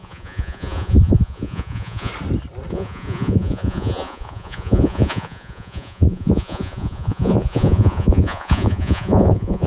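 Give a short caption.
Wire mesh rattling and clinking while it is folded into a basket, with knocks of a wooden stick stomping the folded mesh down onto gravel.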